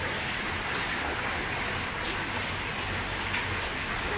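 Steady hiss of easing rain falling onto shallow muddy floodwater.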